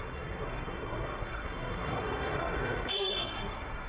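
Busy street noise with a short vehicle horn toot about three seconds in, the loudest sound here.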